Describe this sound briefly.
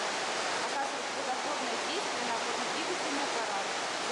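Steady rushing and bubbling of water from a swimming pool's underwater hydromassage jet churning the surface.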